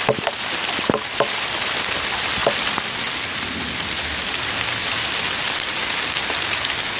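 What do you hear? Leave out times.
Water jetting up out of a half-inch copper ground-rod pipe fed by a garden hose: a steady hiss of spray falling back onto the grass.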